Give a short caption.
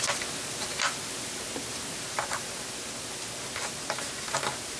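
Scattered faint clicks and light taps as hands turn and press a B&W Nautilus tweeter pod onto its mount on the speaker cabinet.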